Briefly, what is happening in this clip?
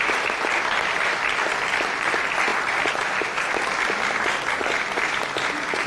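Audience applause: a crowd of many hands clapping for a prize winner whose name has just been announced. It starts suddenly and keeps going steadily.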